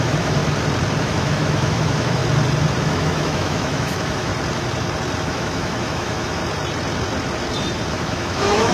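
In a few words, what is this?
excavator engine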